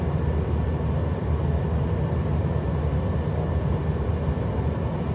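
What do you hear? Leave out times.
Steady interior noise of a jet aircraft in flight: airflow and engine rumble, heaviest in the low end, with a faint steady whine above it.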